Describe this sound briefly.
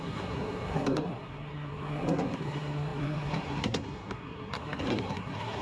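Skateboard wheels rolling on concrete.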